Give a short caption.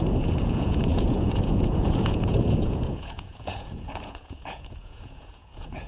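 Mountain bike riding down a rough dirt and stone trail.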